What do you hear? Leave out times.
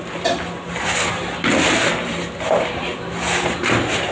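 Dough being kneaded by hand in a plastic bowl: irregular thuds and squelches as the fist presses the dough down and the bowl knocks on the counter.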